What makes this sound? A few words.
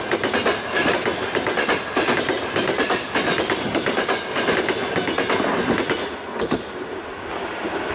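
passenger train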